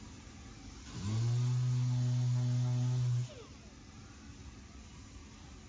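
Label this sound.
orbital sander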